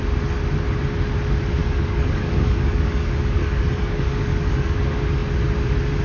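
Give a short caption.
Steady road noise of a vehicle driving on a motorway.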